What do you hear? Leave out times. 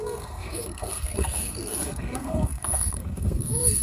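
Spinning reel being cranked to wind in line on a hooked kingfish, its gears turning with an intermittent thin high whine, over a steady low rumble. Short voice-like calls come and go.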